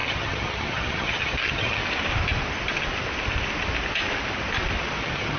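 Steady faint hiss of outdoor air with a few soft, short ticks scattered through it, and three very brief, thin high chirps from a small bird.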